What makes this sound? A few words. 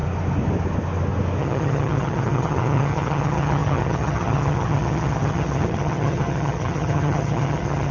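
boat engine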